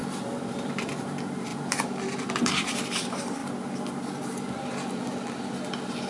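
Art-paper pages of a thread-bound photo book being handled and turned, with soft paper rustles and a cluster of crisp page flaps midway, over a steady low hum.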